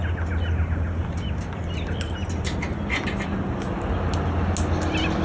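Young crimson rosella pecking at and cracking seeds with its beak, a scatter of short sharp clicks. Faint bird chirps and a low steady hum sit underneath.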